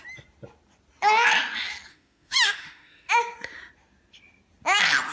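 A baby's high-pitched laughing squeals and babbling in four short bursts, the last one the longest.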